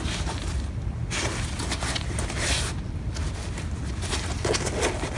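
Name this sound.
handling noise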